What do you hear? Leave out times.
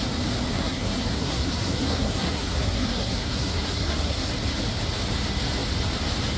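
John Deere CH570 sugarcane harvester cutting cane and loading it into a tractor-drawn trailer running alongside: a loud, steady drone of engines and machinery with a deep rumble.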